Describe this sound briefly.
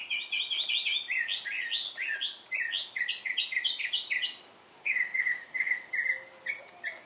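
Small songbirds chirping and trilling in quick runs almost without pause.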